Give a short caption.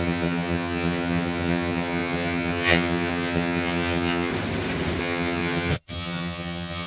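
Rain falling on the sea over the steady hum of a ship's engine running.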